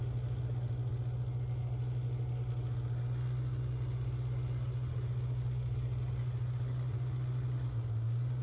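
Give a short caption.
Snowmobile engine running steadily while towing a snow tube.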